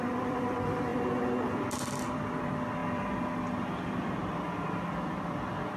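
Zeiss Contura G2 coordinate measuring machine moving its probe head under joystick control: a steady hum from its axis drives, which fades about halfway through. About two seconds in there is one brief, crisp click-like rattle.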